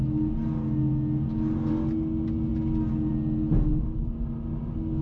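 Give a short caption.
Cat 310 excavator's diesel engine running steadily.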